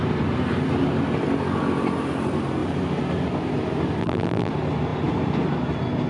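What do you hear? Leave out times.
Empty train of CNR passenger coaches rolling past, a steady rumble of wheels on rails with clacks as the wheels cross rail joints.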